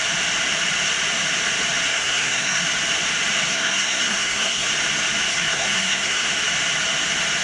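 Steady rushing hiss of a tall, narrow waterfall falling onto rocks.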